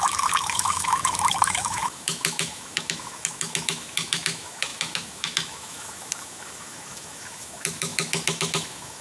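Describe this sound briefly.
Steel trowel spreading and smoothing wet cement mortar over a brick wall: a string of wet scraping and smearing strokes.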